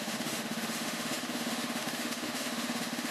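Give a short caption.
Sears Super 18 Hydro-Trac garden tractor engine running steadily, with a loud mechanical clatter over it that the owner puts down to the clutch.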